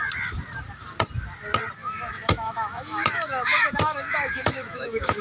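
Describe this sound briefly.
A heavy cleaver chopping paarai (trevally) into pieces on a wooden log chopping block.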